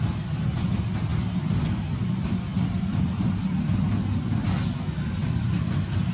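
A steady low rumble, with a few faint short high clicks scattered over it.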